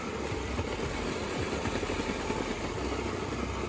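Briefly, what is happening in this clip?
Food processor motor running steadily, its blade puréeing quartered raw onions into a smooth mash.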